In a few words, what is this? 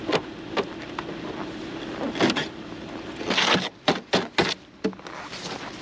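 snow brush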